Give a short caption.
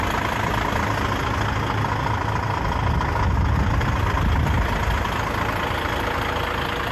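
The diesel engine of a 2008 DAF XF105.460 tractor unit, a PACCAR MX 12.9-litre straight-six, idling steadily.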